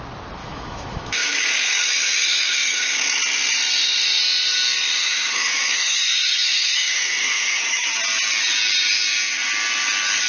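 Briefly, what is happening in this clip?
Angle grinder with an abrasive cut-off disc cutting through square steel profile pipe.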